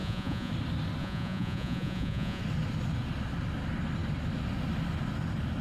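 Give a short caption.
Steady drone of diesel farm machinery at work: a John Deere tractor pulling a loaded auger grain cart across a harvested cornfield. A hissy upper layer in the noise shifts a few times while the low engine rumble holds even.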